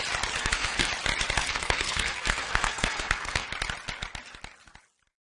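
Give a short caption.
Audience applauding in an auditorium.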